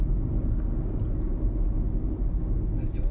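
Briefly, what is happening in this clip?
Steady road noise of a car cruising at motorway speed, a continuous low rumble of tyres and engine heard from inside the cabin.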